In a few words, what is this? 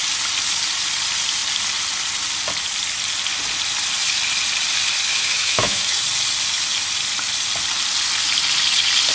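frying food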